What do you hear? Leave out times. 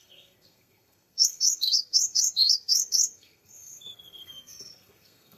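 Cinereous tit (gelatik batu) singing.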